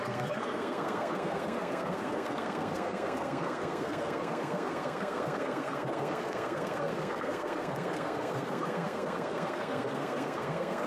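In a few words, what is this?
stream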